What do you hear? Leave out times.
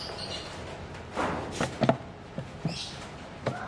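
A hard plastic fuel tank knocking against a motorcycle's metal frame as it is being fitted.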